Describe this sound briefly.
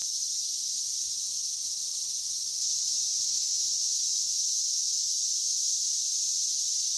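Cicadas singing in chorus: a loud, steady, high-pitched buzz that holds unbroken throughout. This is the males' mating call.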